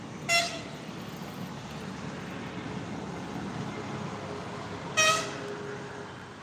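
Two short vehicle horn toots, one about half a second in and a second about five seconds later, over a steady low background rumble.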